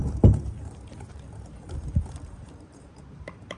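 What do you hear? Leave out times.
Small wire whisk beating batter in a glass bowl, its wires ticking and clinking against the glass, with several sharper knocks and taps of the bowl and jug on the wooden table.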